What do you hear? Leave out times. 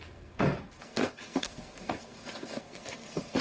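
Shoes being dropped and set into a clear plastic storage tote.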